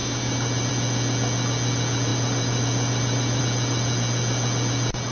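Littleton ceiling fan's motor running at high speed just after being switched on by remote, giving a steady electrical hum with a thin whine above it. The sound briefly cuts out a little past four and a half seconds in.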